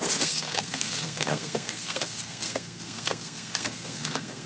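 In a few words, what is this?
goat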